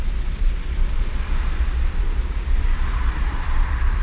innere kanalstrasse stadtauswärts - nach köln nord - fahrt bis an ampel neusserstrasse - nachmittags - parallel stadtauswärts fahrende fahrzeuge - streckenaufnahme teil 06
soundmap nrw: social ambiences/ listen to the people - in & outdoor nearfield recordings